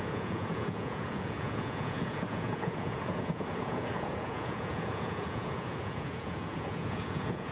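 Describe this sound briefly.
Rumble and clatter of wheels on rails from a passenger train running at speed, heard through an open coach window, with a freight train running on the next track.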